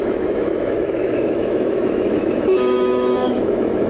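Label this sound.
vehicle horn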